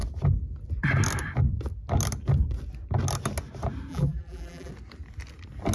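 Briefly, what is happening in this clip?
Hand ratchet wrench clicking as the seat bolts are run in and tightened.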